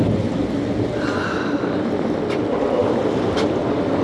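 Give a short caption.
Ferry running on open water: a steady engine drone with water rushing along the hull and wind buffeting the microphone.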